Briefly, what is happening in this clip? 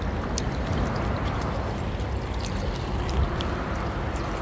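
Small sea waves sloshing and gurgling against shoreline rocks over a steady low rumble.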